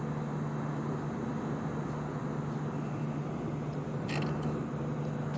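Steady airliner cabin noise in flight: the even drone of the jet engines and rushing air with a low constant hum. A brief sharp sound cuts in about four seconds in.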